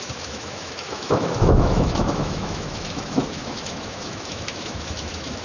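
Steady rain falling on a grass lawn, with a single low rumble of thunder about one and a half seconds in that swells and fades within a second or so.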